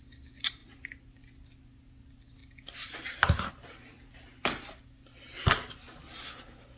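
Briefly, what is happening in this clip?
Scattered short clicks and knocks of hard plastic, with a couple of brief rustles, as a plastic miniature and its parts are handled and set down on a cutting mat during assembly.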